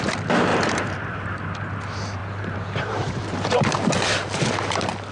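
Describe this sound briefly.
Battle gunfire: rapid machine-gun bursts and single shots.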